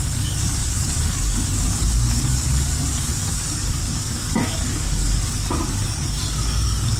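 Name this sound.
deep frying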